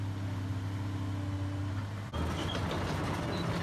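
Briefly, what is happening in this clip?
Caterpillar 330D LN excavator's diesel engine running steadily while the boom and stick hydraulics work.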